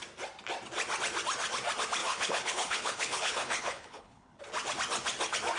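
A French bulldog digging at the mesh fabric of a raised dog cot, its claws scraping the taut fabric in rapid strokes, several a second. The scratching stops briefly about four seconds in, then starts again.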